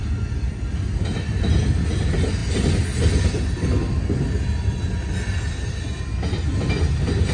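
Freight train's covered hopper and tank cars rolling past at close range: a steady rumble and clatter of steel wheels on the rails.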